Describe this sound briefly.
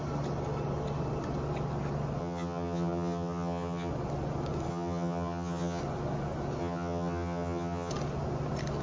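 Close-up chewing and crunching of crispy bánh xèo (Vietnamese rice-flour crepe) wrapped in lettuce, heard as many small scattered crackles and clicks, over a steady low hum.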